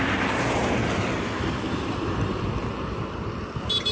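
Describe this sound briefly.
Highway traffic.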